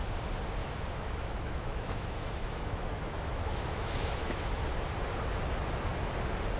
Chapel Fields, Helperthorpe, Malton, UK - inside poly tunnel ... outside stormy weather ... binaural ...
inside poly tunnel ... outside stormy weather ... binaural ... Luhd binaural mics in a binaural dummy head ...